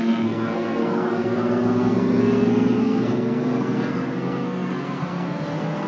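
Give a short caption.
1950s sports racing car engines running hard, rising slowly in pitch and growing steadily louder.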